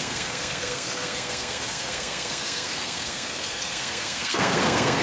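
Heavy rain pouring steadily, with a sudden, louder burst of noise about four and a half seconds in.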